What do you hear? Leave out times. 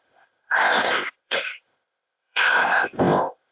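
A person breathing hard from exertion: about seven short, forceful exhales and gasps in an uneven rhythm, each cut off into dead silence by the video call's audio gating.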